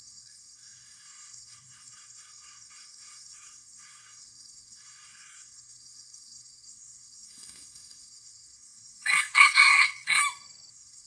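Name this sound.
junglefowl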